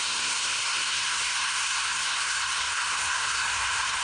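Metal drum chestnut roaster giving off a loud, steady hiss of escaping steam, with a faint low hum underneath.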